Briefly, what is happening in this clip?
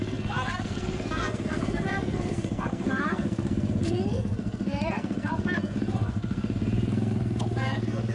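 Small motorcycle engine running steadily.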